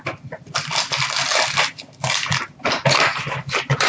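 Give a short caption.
Plastic wrapping crinkling and tearing in a run of short, irregular rustles as a box of trading cards is unwrapped and its pack torn open.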